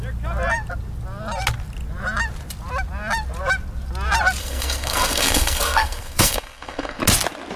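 Canada geese honking in a quick series of calls, then three shotgun shots about a second apart, the loudest sounds here, fired at the incoming geese.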